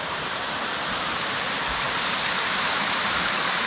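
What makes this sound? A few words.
flowing water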